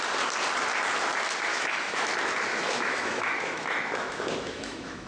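Audience applauding, many hands clapping together, fading out near the end.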